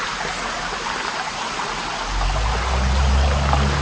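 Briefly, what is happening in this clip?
Shallow stream water running and trickling over stones.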